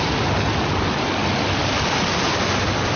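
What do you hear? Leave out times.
Lake Superior waves washing against a rocky shore.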